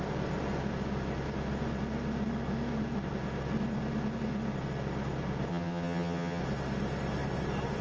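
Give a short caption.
Light propeller aircraft's engine running steadily, heard from inside the cabin as a constant drone.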